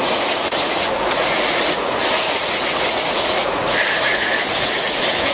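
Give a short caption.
Wire wheel on a bench grinder spinning, with a metal multi-tool held against it to strip the paint back to bare metal: a continuous scratchy brushing that swells and eases as the tool is pressed and turned.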